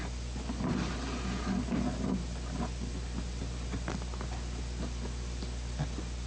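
Leather and twine being handled: soft rustles and creaks as twine is pulled and knotted against a leather chair cover, mostly between about a half and two seconds in, with a few small clicks later, over a steady low hum.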